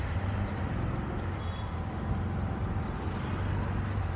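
Ride in a moving auto-rickshaw through busy city traffic: a steady low engine drone with road and traffic noise around it.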